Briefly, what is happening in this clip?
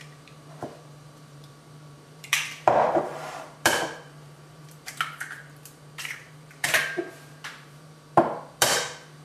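Eggs being cracked against the rim of a glass bowl: a series of sharp taps and cracks of shell on glass at irregular intervals, with light clinks of glass as the bowls are handled.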